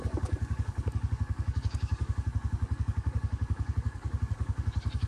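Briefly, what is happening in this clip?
A steady engine drone running evenly at constant speed, low and dense, with faint steady tones above it.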